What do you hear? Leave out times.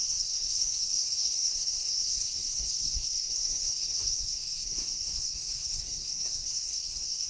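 A steady, high-pitched chorus of insects that keeps on without a break. A soft low rumble of walking and handling lies underneath.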